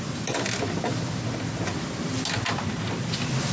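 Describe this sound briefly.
Hand ratchet clicking in short quick runs, with scattered knocks of tools against metal parts, tightening the nuts of an oil catch can's mounting bracket.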